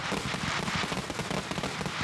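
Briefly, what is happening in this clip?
Fireworks display.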